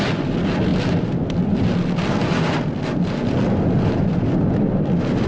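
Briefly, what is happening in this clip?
Typhoon storm noise.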